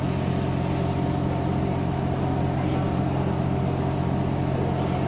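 A steady low mechanical hum that does not change.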